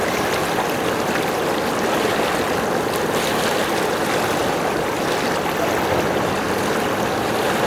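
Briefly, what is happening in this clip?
Steady rushing water, an even wash with no breaks.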